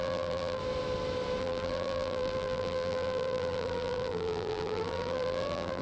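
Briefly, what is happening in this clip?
FPV quadcopter's electric motors and propellers whining, heard through its onboard camera, the pitch shifting up and down with throttle.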